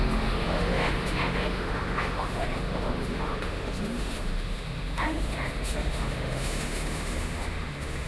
Lane, Section, Zhōngyāng North Rd, Beitou - Mother and child
Mother and child, Walking on the road, Traffic Sound, Binaural recordings, Zoom H6+ Soundman OKM II